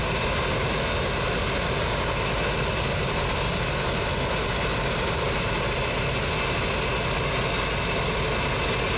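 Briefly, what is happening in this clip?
DON-1500B combine harvester running steadily while cutting wheat: a loud, even drone of diesel engine and threshing machinery with a set of steady whining tones.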